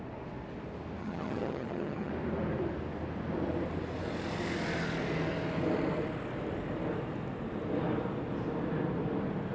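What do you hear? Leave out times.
City street traffic: cars driving along a multi-lane road.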